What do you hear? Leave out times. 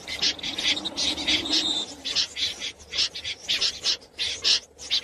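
Snipe calling.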